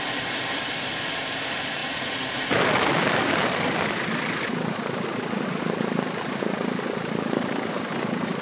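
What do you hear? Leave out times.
Bell V-280 Valor tiltrotor's proprotors and engines running near the ground, a steady rushing noise.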